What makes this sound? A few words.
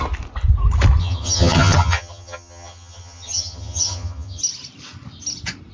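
turkey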